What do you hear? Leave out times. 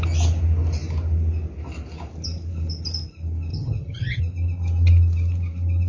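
Java sparrows giving short chirps throughout.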